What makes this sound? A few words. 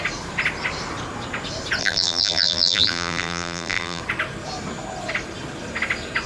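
cow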